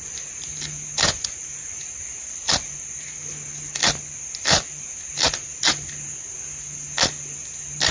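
A hacksaw-blade striker scraped hard down a ferrocerium rod, making about ten short, sharp rasps at irregular intervals, each throwing sparks onto magnesium shavings and pine-needle tinder that fail to catch.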